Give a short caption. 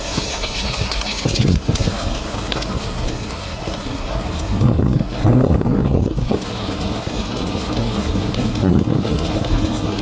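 Continuous rolling noise of a bicycle moving along an asphalt path, with wind rumbling on the microphone in irregular gusts.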